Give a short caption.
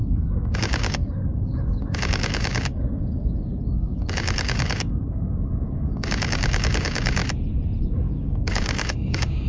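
Mirrorless camera's mechanical shutter firing: a few single clicks.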